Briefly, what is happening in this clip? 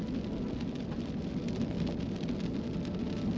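Steady low rumble of a Ram pickup towing a caravan over a rough, wet dirt road, heard from inside the cab: tyre and road noise mixed with engine drone.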